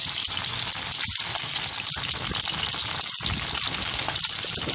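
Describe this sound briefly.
Fish sizzling steadily as it fries in hot oil in a black iron pan.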